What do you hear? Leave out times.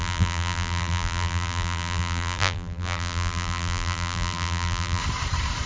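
Lego Power Functions XL motor whirring through plastic gearing.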